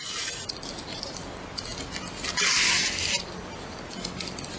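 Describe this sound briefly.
Shoelace being drawn through the holes of a laminated paper lacing card, with the card and lace rustling against the hands.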